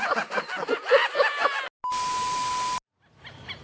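A man laughs for about two seconds. Then comes a one-second beep, a steady tone over a hiss that starts and stops abruptly. After a short silence, chickens begin clucking faintly near the end.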